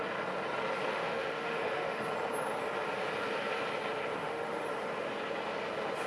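Rescue helicopter hovering low, its rotor and engines running with a steady, loud noise.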